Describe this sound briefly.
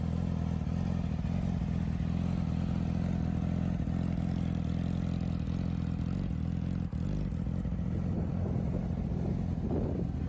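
Yamaha YZF-R6 inline-four sportbike engine being started.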